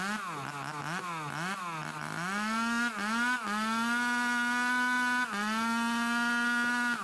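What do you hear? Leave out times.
Two-stroke chainsaws ripping a long ulin (Bornean ironwood) log lengthwise.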